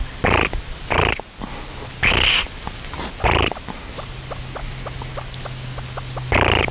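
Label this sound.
grouse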